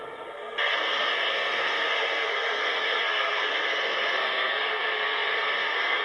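Intermodal container freight train passing close by, heard as a steady, even hiss without distinct wheel clicks, which jumps abruptly louder about half a second in.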